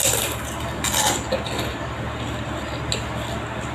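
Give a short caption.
Mouth-sounds of eating a krupuk cracker dipped in sauce: bites and chewing crunches close to the microphone.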